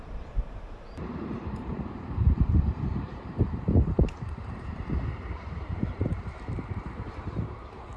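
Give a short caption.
Wind buffeting the microphone in irregular low gusts over a faint outdoor hum.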